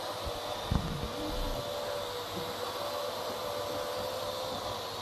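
Parrot AR.Drone quadcopter's four electric motors and propellers whirring steadily in flight, with a steady whine, and a single short thump about half a second in.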